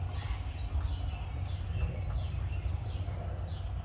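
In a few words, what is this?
animal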